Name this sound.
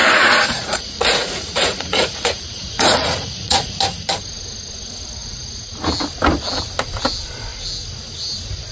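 gravel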